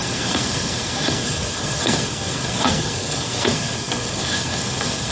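A few faint clicks and taps, irregularly spaced, from a rusty old speedometer's metal case being handled and turned in the hand; otherwise near silence.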